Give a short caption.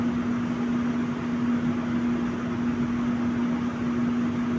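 A machine's steady hum, one unchanging low tone over a hiss, with a few faint clicks from food containers and chopsticks being handled.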